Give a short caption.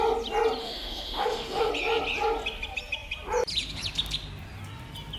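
Birds chirping and calling, with short high chirps and trills throughout.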